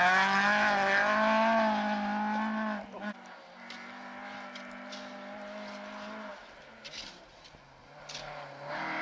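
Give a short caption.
Rally cars' engines revving hard on a snowy stage as two cars approach and pass in turn, the engine pitch stepping up and down through gear changes.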